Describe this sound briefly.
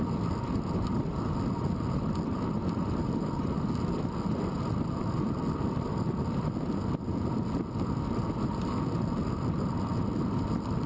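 Wind buffeting and road rumble picked up by a handlebar-mounted GoPro Hero 2 in its housing as the bicycle rolls along asphalt.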